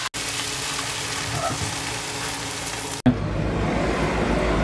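Collard greens sizzling as they fry in a pan, with a brief break about a third of a second in. A little over three seconds in the sizzle cuts off and a steady low rumble takes over.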